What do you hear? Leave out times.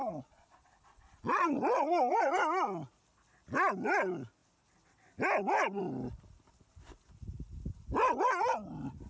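Dog barking and yelping in five bursts of quick, wavering, high-pitched barks, with short pauses between them. Faint scuffling follows the later bursts.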